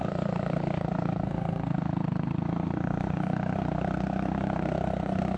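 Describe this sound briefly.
Motorcycle engine running steadily as the bike rides a bumpy dirt trail.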